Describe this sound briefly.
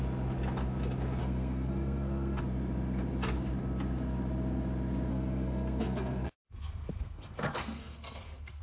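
Diesel engine of a compact construction machine running steadily at a constant speed.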